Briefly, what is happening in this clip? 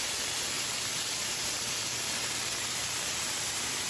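Modified off-road 4x4 truck's diesel engine revving in short rises and falls.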